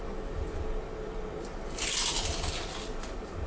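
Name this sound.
fried chicken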